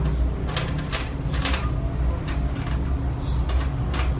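Light, irregular clicking of a 3 mm metal curb chain's links knocking together and against the needle as the chain is handled while being sewn on with yarn, about a dozen small clicks over a faint low hum.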